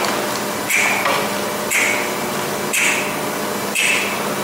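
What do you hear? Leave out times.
Steady ticking like a clock.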